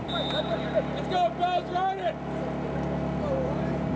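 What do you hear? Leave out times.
Indistinct shouts and calls from lacrosse players and coaches across the field, scattered through the whole stretch, over a steady mechanical hum like a running motor.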